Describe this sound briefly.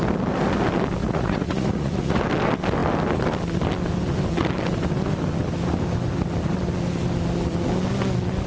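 Quadcopter's electric motors and propellers running in flight, heard from the camera mounted on the craft. The pitch keeps rising and falling with the throttle, over a haze of wind and prop-wash noise.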